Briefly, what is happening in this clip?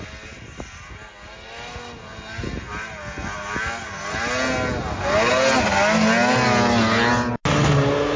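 Snowmobile engines revving at a distance, their pitch rising and falling with the throttle.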